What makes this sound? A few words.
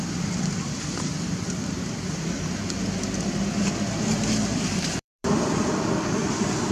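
vehicle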